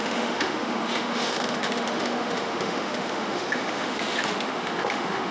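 Steady hiss of a small all-in-one nano reef aquarium's running filter and water flow, with a few light, irregular clicks.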